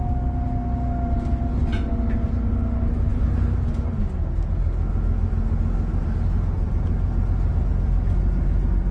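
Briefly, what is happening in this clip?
Alexander Dennis Enviro400 diesel double-decker bus on the move, heard from inside the passenger saloon.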